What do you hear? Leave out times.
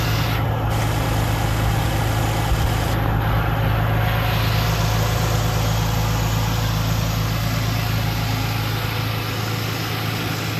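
Nissan Skyline R34's RB25DET NEO6 turbocharged straight-six idling steadily.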